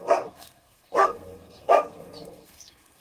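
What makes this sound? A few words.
animal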